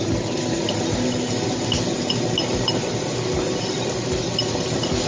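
Dry basmati rice poured from a glass bowl into a hot wok of frying onions and seafood, over a steady sizzle, with a handful of light ticks from falling grains.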